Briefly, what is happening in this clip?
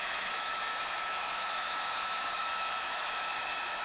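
A litter of puppies howling together, many overlapping rising and falling howls.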